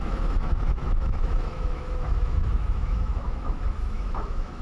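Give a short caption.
Heavy diesel construction machinery running steadily, led by a LiuGong motor grader's engine: a low rumble with a steady high whine and a few sharp clanks.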